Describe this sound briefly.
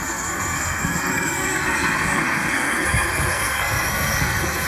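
Eurocopter EC135 twin turboshaft engines starting up.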